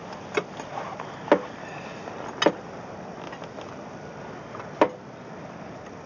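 A hand tool clicking against a fitting on the casing of a German magnetic mine as the fitting is worked loose: a few sharp, separate clicks at uneven intervals, the last about four and a half seconds in, over a steady background hiss.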